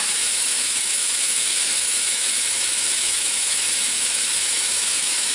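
Ground beef sizzling steadily as it browns in a stainless steel pot.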